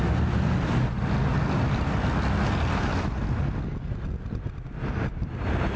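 Boeing 747-400 on final approach, its jet engines making a loud, steady low rumble with a broad rushing noise above it.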